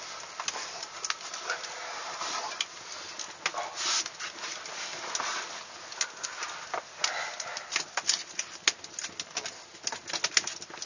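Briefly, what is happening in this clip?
Wood fire crackling, with many sharp irregular snaps and pops over a soft hiss.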